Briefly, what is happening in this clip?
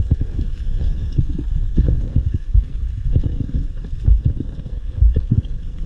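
Water sloshing and gurgling against the microphone, with a dense run of irregular low knocks and a few sharper clicks.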